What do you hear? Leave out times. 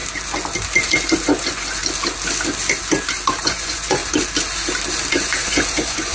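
Eggplant frying in oil, a steady sizzle, while a fork clicks and scrapes against a plate as eggs are beaten and an eggplant slice is coated in them.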